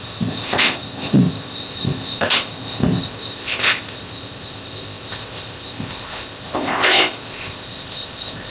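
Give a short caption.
Irregular wooden clicks and knocks of dry, unglued chair spindles being twisted and worked by hand into their tight holes in the seat, to line up their flats. A steady high insect chirring runs underneath.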